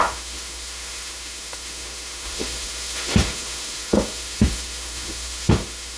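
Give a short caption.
Wooden rolling pin rolling out puff pastry on a granite countertop.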